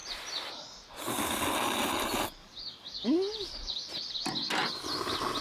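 A long slurp of ramen noodles, lasting about a second and a half, with small birds chirping throughout. Later there is a brief rising hum and a single sharp click.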